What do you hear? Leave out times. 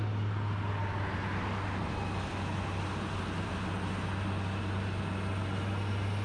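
Tow truck engine running with a low, steady drone at raised idle while the winch pulls a stuck pickup in on its cable.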